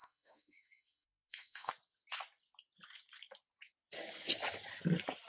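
Steady high-pitched drone of an insect chorus. It drops out briefly just before a second in and comes back louder a little past halfway, with a few faint rustles and knocks underneath.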